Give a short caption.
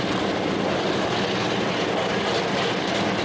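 A Boeing B-17's Wright R-1820 Cyclone nine-cylinder radial engines being started and running at idle.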